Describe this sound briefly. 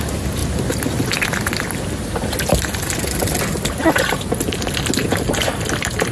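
Young ducks quacking off and on, with light splashing from a duck bathing in a shallow tub of water.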